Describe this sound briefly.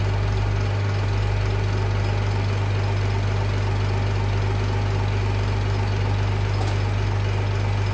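Diesel injection pump turning on a test bench: a steady mechanical running sound over a strong, constant low hum.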